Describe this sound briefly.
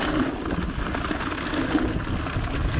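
Mountain bike running fast down a dirt singletrack: tyres rolling over dirt, stones and dry leaves, the chain and frame rattling with many short clicks over the bumps, and wind rushing on the microphone.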